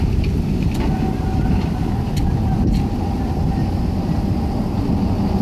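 Tram approaching from a distance: a faint whine that rises a little in pitch over a steady low rumble. A single short thump comes about three seconds in.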